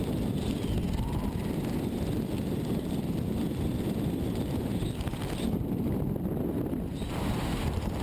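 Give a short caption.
Heavy, steady wind noise buffeting a helmet-mounted camera's microphone during a parachute descent under canopy, with a faint thin wavering whistle at times.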